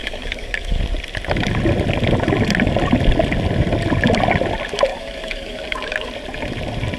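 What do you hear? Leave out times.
Muffled underwater water noise heard through a GoPro's waterproof housing while submerged.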